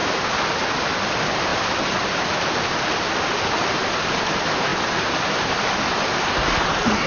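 A small forest waterfall, falling from two points, splashing steadily as an even rush of water.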